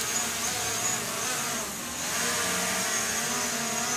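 Small quadcopter drone's propellers buzzing steadily as it hovers, the pitch wavering slightly as the motors adjust.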